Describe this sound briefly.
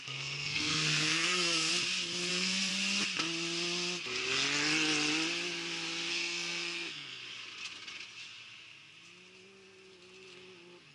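Off-road race vehicle engines, such as a side-by-side buggy, revving hard on a dirt track, the pitch climbing and dropping again and again through the gears, with a steady hiss of tyres and gravel.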